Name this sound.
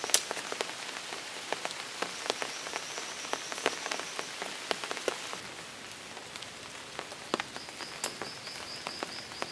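rain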